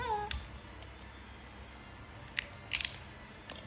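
A baby macaque gives one short squeak that falls in pitch near the start. Chestnut shells crack and crunch as they are peeled apart by hand, with a sharp double crack about three seconds in.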